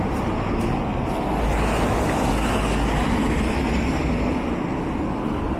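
Street traffic: a car driving past on wet asphalt, its tyre hiss and engine rumble swelling about two seconds in, over a steady background of city traffic.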